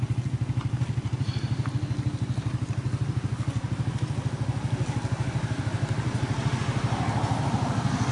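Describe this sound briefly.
A steady low engine hum with a fast, even pulse, like a motor idling.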